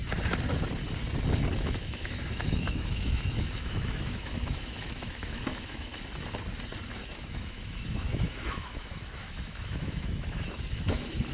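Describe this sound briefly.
Wind buffeting the microphone during a fast mountain bike descent on rocky dirt singletrack, with the rumble of the tyres and scattered rattles and knocks as the bike goes over rocks.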